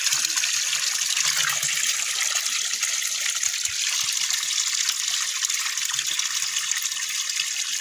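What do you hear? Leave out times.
Village fountain's water pouring steadily from a pipe spout into a concrete trough, an even splashing trickle.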